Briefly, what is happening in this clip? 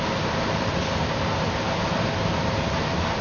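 Inside a 1994 Nova Bus Classic cruising on a wet highway: the Detroit Diesel 6V92TA two-stroke V6 runs steadily with a steady whine, and the tyres hiss on the wet pavement.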